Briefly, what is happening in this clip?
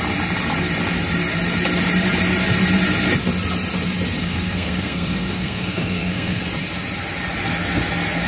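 O gauge model trains running on the layout: a steady hiss with a low hum underneath, shifting at a couple of points as the view changes.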